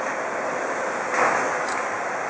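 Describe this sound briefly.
Steady rushing background noise, like wind on the microphone.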